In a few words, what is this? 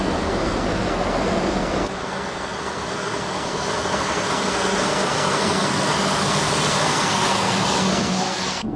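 snow plow truck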